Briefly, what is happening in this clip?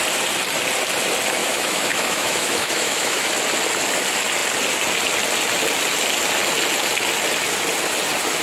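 Heavy rain pouring steadily onto palm fronds and garden foliage, a dense even hiss.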